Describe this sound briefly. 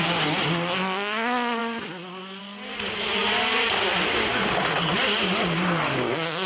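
World Rally Cars' turbocharged 1.6-litre four-cylinder engines at full attack on a tarmac stage, revving hard with rapid gear changes so the engine note keeps sweeping up and dropping back, over several passes one after another.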